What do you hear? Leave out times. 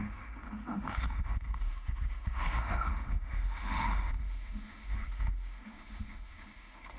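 Wind buffeting the microphone with a steady low rumble, while water rushes and splashes past the bow of a D-One sailing dinghy under way.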